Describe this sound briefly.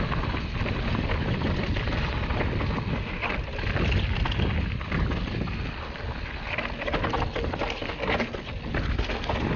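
Mountain bike riding fast down a dirt forest trail: tyres running over dry leaves, dirt and stones, with the bike rattling and knocking over bumps and wind buffeting the microphone.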